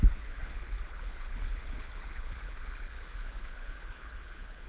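Mountain stream rushing steadily over rocks, with a couple of low thumps right at the start.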